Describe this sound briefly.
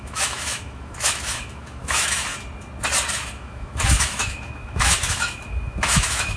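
Backyard trampoline being bounced on.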